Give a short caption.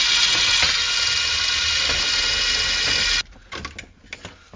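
Ridgid 18-volt cordless drill spinning out the 7 mm bolts that hold a factory radio in the dash.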